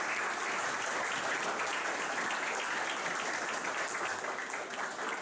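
Audience applauding: many people clapping together, starting abruptly and thinning slightly near the end.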